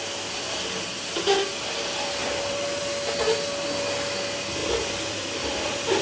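Stick vacuum cleaner running steadily on a hardwood floor: a constant rush of air with a steady motor whine.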